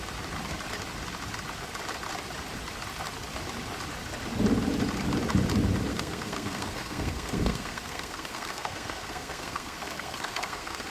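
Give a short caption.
Steady rain falling.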